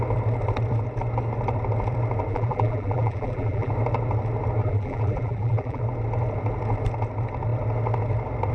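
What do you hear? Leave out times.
Steady rumble of wind and road vibration picked up by a GoPro Hero 4 mounted on a bicycle's handlebar while riding on a wet road. Loud and even throughout.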